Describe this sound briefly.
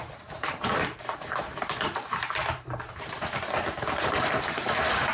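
Thick plastic MRE meal pouch being torn open and handled: irregular crackling and crinkling of the heavy bag as the packets inside are pulled out and shifted.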